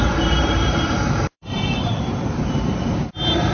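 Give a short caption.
Spinach fritters (palak bhajiya) deep-frying in a large iron kadai of hot oil, a steady sizzle, mixed with street traffic noise and a few short high beeps.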